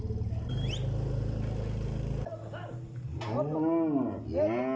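A cow lowing twice, two long moos that each rise and fall in pitch, starting a little past halfway. Before them a low steady hum cuts off about two and a half seconds in.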